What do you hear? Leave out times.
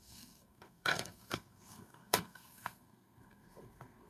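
Clear plastic CD jewel case being handled and opened: about six sharp plastic clicks and taps, spaced irregularly, as the case is turned over and its lid swung open.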